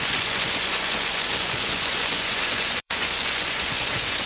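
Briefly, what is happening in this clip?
Impact sprinklers on an overhead irrigation line spraying water: a steady hiss with a fast, rattling tick.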